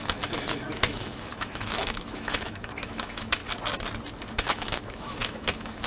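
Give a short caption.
Poker chips clicking against each other as they are handled and shuffled in the fingers at the table: irregular light clicks throughout.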